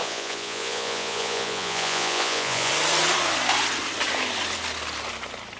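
Off-road SUV driving through mud and brush as it passes close by. Its engine pitch rises and falls, and tyre and undergrowth noise grows loudest about three and a half seconds in, then fades as it moves away.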